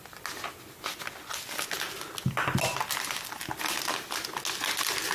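Crinkling of a combat ration's small tea-and-coffee pack and its foil sachets as they are handled and opened by hand. Sparse crackles at first, growing dense from about two seconds in.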